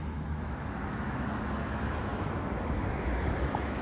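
Road traffic running steadily on a nearby road: an even rush of tyre noise with a low engine rumble.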